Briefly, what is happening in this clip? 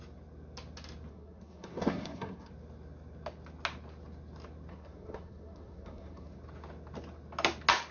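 Clicks, knocks and short rasping bursts from hand work on a dehumidifier's bucket-full switch as the unit is taken apart.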